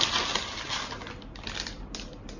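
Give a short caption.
Dry granola being poured into a ceramic bowl of yogurt.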